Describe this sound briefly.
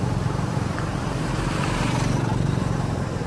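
A motor vehicle passing.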